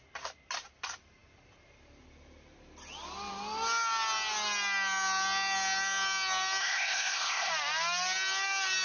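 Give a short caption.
A few short clicks.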